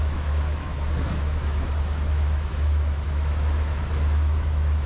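A fishing boat's engine running at a steady low drone while trolling, with wind and water rushing past the hull.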